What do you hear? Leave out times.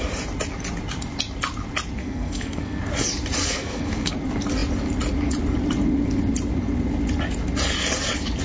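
Close-up eating sounds: wet chewing and lip-smacking on mouthfuls of spicy braised carp, with many short clicks of chopsticks against the dish and bowl.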